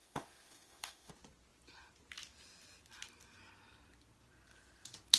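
Handling and eating food at the table: a scattering of sharp clicks and crisp snaps from fresh greens being picked up and broken, with the loudest snap near the end.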